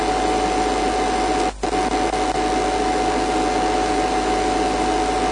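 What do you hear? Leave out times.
Steady hiss and hum of a live broadcast audio feed.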